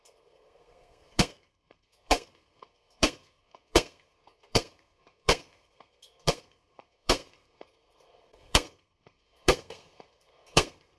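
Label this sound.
pistol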